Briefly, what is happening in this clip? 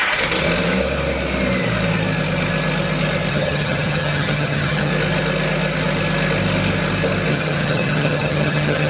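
Turbocharged Jeep Wrangler engine on its first start.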